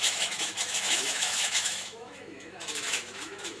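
A plastic sachet of malt drink powder rustling and rattling as it is shaken out into a steel mixer jar: a dense run of quick rustles that eases off about two seconds in and picks up again near the end.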